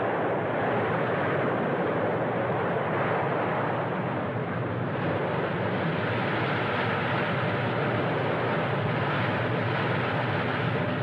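Steady drone of a ship's engine under a rush of wind and sea.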